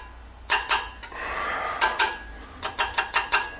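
Metal parts being handled and clamped on a workbench: about a dozen light, irregular clicks and clinks, some with a short faint ring.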